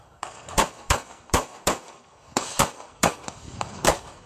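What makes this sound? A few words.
pistol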